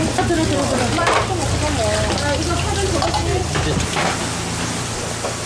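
Stainless steel bowls and trays clinking and scraping as they are handled, several sharp knocks among a steady kitchen noise. Voices chatter in the background, and a low hum drops away about four seconds in.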